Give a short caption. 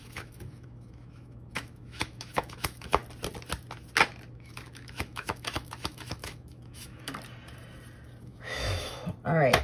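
A tarot deck shuffled by hand: quick runs of crisp card clicks and flicks.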